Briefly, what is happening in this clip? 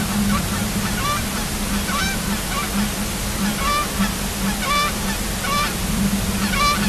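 Geese honking in flight.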